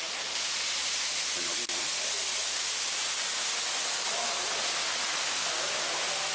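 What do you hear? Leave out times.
Steady rushing of a waterfall pouring into a pool, with faint voices of people.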